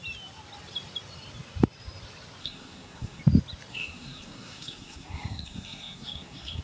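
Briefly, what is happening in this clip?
Small birds chirping and calling on and off over irregular wind rumble on the microphone.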